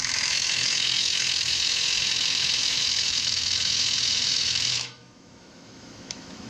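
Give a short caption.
DeWalt 18V XR brushless half-inch cordless impact wrench hammering a tine nut tight on a muck grab. Two short blips of the trigger.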